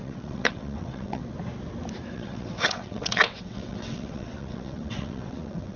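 Dominoes being handled and set in place: a few short, light clicks and taps, the sharpest a pair about three seconds in, over a steady low room noise.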